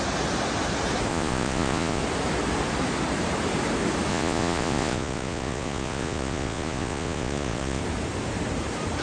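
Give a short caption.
Upper Düden Waterfall: a steady, loud rushing of falling water.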